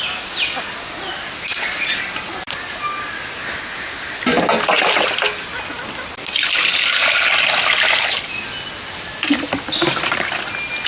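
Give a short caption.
Water poured from a plastic mug over raw chicken pieces in an aluminium basin, splashing and sloshing as the chicken is washed by hand.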